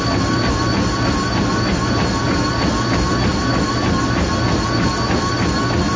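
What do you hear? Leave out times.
Treadmill running at about 7-minute-mile pace: a steady motor and belt whine.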